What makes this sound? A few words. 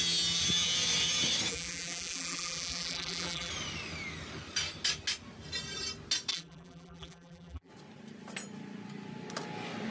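angle grinder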